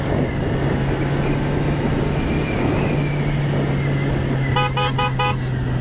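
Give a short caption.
Kawasaki Z1000SX's inline-four engine running on the move, its note rising and falling a few times with throttle and gears, over steady wind and road noise.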